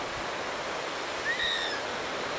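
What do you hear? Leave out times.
Ocean surf breaking on a sandy beach, heard from above as a steady rushing wash.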